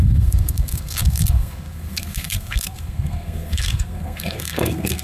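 Cast net being handled by hand: scattered clicks and clinks of its metal sinkers and rustling of the mesh as fish are picked out of it.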